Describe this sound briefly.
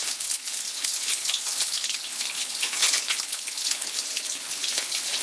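Coated chicken pieces frying in oil in a non-stick frying pan: a steady, dense sizzle with fine crackling as chopsticks turn the pieces.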